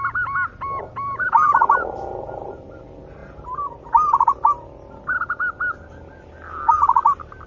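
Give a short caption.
Zebra dove (perkutut) cooing.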